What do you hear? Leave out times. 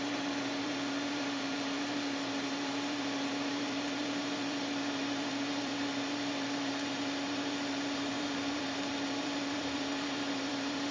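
TIG welding arc burning steadily on mild steel: a constant hiss over a steady hum from the welder and the water cooler of its water-cooled torch.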